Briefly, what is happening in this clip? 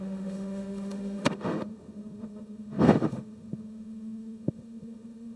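Steady hum of the Shanghai Maglev train heard inside the passenger cabin, slowly rising in pitch as the train gathers speed.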